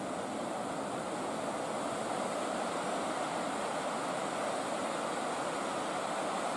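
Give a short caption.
River water pouring over a low weir.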